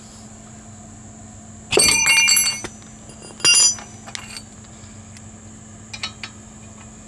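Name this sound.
tools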